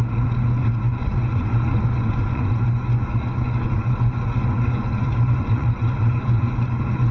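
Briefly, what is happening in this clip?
Steady rush of wind and road rumble picked up by an action camera mounted on a moving road bicycle, loud and low throughout.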